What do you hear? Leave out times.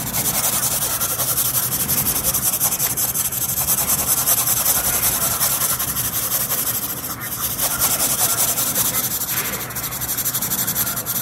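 Colored pencil rubbing back and forth on paper as a stripe is shaded in: a faint, continuous scratching.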